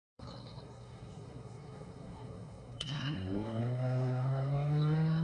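A baseball bat striking the ball once, a sharp crack about two and a half seconds in, over outdoor ballpark ambience. Right after it a steady droning hum starts, slowly rising in pitch and louder than the hit.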